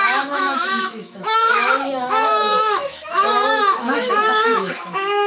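Newborn baby crying during its bath: a run of about five drawn-out, high-pitched wails with short catches of breath between them.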